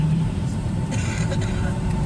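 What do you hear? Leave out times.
Cabin noise inside a Boeing 757-200 rolling on the ground just after landing: a loud, steady low rumble of engines, airflow and wheels.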